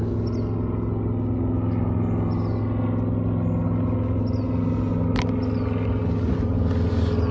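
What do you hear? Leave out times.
Bow-mounted MotorGuide Xi3 electric trolling motor running steadily, a hum made of several steady tones.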